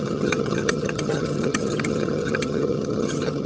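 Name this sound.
spoon stirring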